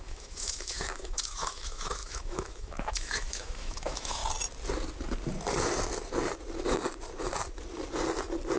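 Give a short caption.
Close-up crunching and biting into colored sweet ice, a dense run of sharp crackles and crunches with chewing, from a mouth working through the frozen dessert.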